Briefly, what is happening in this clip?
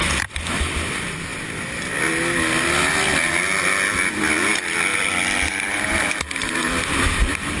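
Motocross bike engines revving in a pack.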